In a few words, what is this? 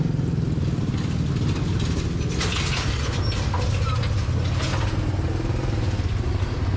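motorcycle engine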